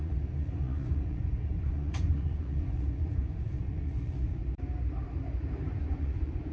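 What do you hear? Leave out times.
Inside a passenger coach of a moving train: a steady low rumble of the running train, with three sharp clicks.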